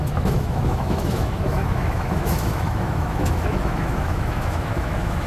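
Engine of a tourist road train's tractor unit running with a steady low rumble, heard from an open carriage as the train rolls along.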